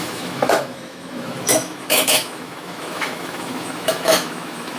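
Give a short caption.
Metal ladle clinking and scraping against a large metal kadai while a simmering curry is stirred: about ten short, scattered knocks over a faint steady hum.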